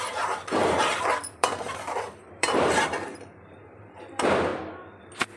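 Steel spatula scraping and stirring a grainy flour mixture with chopped almonds as it roasts in a steel kadhai. There is a sweep about once a second, and a sharp metallic clink near the end.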